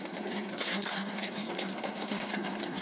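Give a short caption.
Foil trading-card pack wrapper crinkling and tearing as it is opened by hand.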